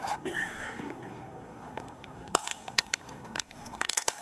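Handling noise: a quick, irregular run of sharp clicks and taps in the second half, with faint rustling between them.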